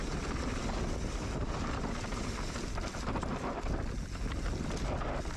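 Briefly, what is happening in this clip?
Wind rushing over the microphone of a mountain bike on a fast downhill, over the steady crunch and rattle of tyres and bike on loose dirt and shale rock.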